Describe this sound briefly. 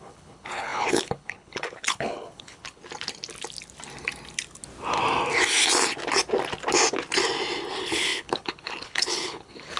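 Close-miked eating of spicy kimchi stew with spam and tuna: wet chewing and crunching, with irregular clicks.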